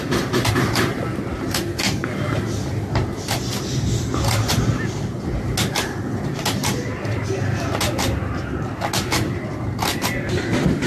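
Orange-handled scissors snipping slits into folded paper: a string of short, crisp snips, often two close together, about once a second.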